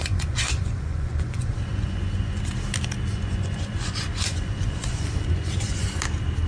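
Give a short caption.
Paperboard box being handled and opened: scattered small clicks and scrapes of card.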